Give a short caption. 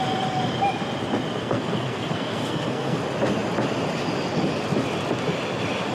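Rügensche Bäderbahn narrow-gauge passenger coaches rolling steadily past close by, their wheels clattering over the rail joints with a faint high squeal now and then.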